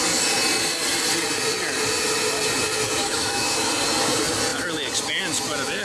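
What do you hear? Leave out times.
Insulation blowing machine running steadily, its blower and hopper agitator beating down loose-fill fibreglass insulation and pushing it out through the hose with a constant whir and rush of air.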